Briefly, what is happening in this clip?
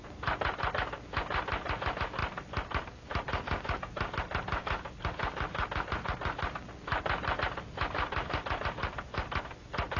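Fast mechanical typing clatter.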